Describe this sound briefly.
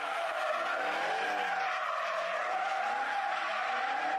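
Car doing donuts: tires squealing and skidding while the engine is held at high revs, its pitch wavering up and down.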